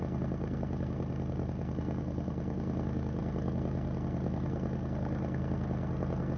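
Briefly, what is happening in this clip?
A 2020 Ford Mustang GT's 5.0-litre V8 idles steadily from a cold start, heard at its quad-tip active exhaust with the valves in normal mode.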